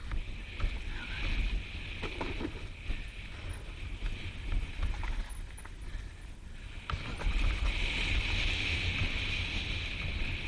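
Mountain bike rolling fast down a dirt singletrack, with wind buffeting the camera's microphone over the rumble of the tyres on dirt and a few knocks from the bike. It gets louder for the last few seconds.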